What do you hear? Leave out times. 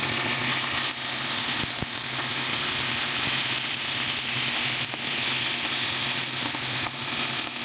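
Frying in a wok.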